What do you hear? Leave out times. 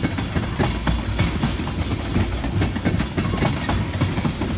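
Wheeling & Lake Erie freight train rolling past steadily, its steel wheels clicking over the rail joints under a continuous low rumble.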